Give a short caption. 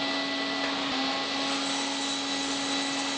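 Table saw running steadily.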